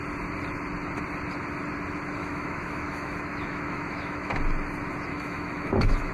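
Steady hum and hiss, with a soft thud about four and a half seconds in and a short sharp knock near the end as the removable centre seat section is set onto its floor latch hooks.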